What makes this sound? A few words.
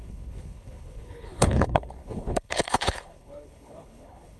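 drone crash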